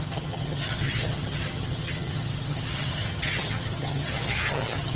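Shop room tone: a steady low hum with faint, scattered rustling and handling noises.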